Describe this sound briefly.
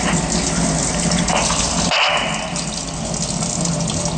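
Kitchen faucet running, a steady stream of water splashing into a stainless steel sink, with a few short crackles over it.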